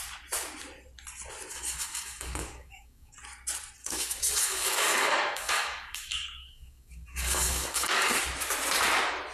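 Paper pages of a book being turned and rustling under a hand, in several irregular bursts with a few sharp flicks.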